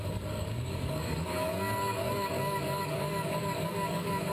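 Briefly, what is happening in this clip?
Ministock speedway car's engine running hard while racing, heard from inside its own cockpit.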